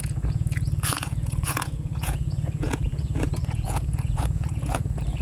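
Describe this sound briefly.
Close-up eating sounds: a person chewing and crunching chicken feet and raw vegetables, with frequent short wet clicks and smacks. A steady low rumble runs underneath.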